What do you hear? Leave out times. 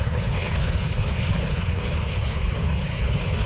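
Jet airliner engines spooling up to takeoff thrust.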